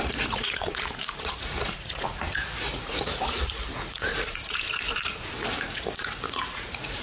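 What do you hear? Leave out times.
Close-miked wet mouth sounds from licking and sucking on a hard rainbow candy cane: irregular smacks, slurps and small clicks that come thick and fast.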